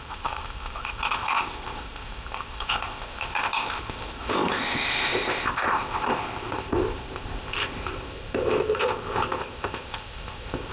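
Scattered light clicks and taps of hands handling a plastic solar charge controller and its wires, a few sharper knocks in the middle, over a steady low hum.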